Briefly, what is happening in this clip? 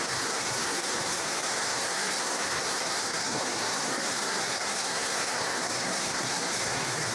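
Heavy rain pouring down steadily during a thunderstorm, an even rushing hiss.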